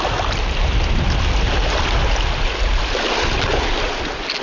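Wind buffeting the camera's microphone as a heavy low rumble, over water washing against a rocky bank. A sharp click near the end.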